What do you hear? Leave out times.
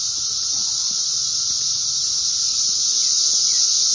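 Chorus of Brood X 17-year periodical cicadas.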